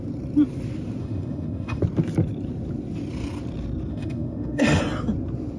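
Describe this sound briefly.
Domestic cat purring, a low steady rumble.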